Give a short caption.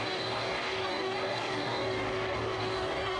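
Jet engines of a widebody airliner taxiing, a steady low hum with a high whine over a broad rush of engine noise.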